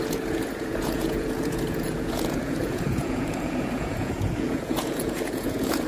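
CP Series 0450 diesel multiple unit, set UDD 0466, rolling slowly into the platform with its diesel engines running in a steady hum, and a few light clicks over the top.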